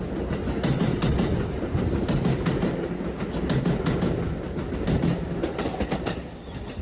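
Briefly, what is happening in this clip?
R211 subway train coming along the platform.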